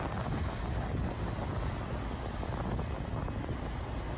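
Steady low rumble of a tugboat's diesel engines pushing a barge past, mixed with wind buffeting the microphone.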